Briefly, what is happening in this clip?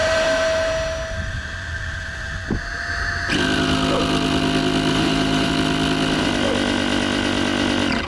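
Cordless electric SUP/kayak air pump inflating a drop-stitch kayak.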